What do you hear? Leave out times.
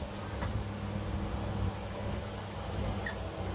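Diesel engine of a feller buncher running steadily under load.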